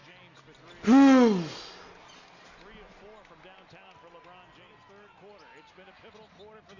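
A man's loud, drawn-out vocal exclamation about a second in, falling in pitch and lasting under a second. Around it runs the faint audio of a basketball game broadcast: commentary and arena sound with the ball bouncing on the court.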